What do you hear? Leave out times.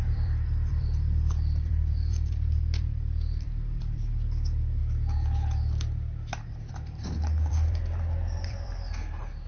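Small clicks and taps of thin laser-cut plywood puzzle pieces being handled and fitted, over a steady low rumble.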